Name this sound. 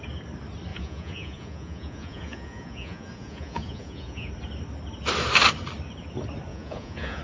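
ambient noise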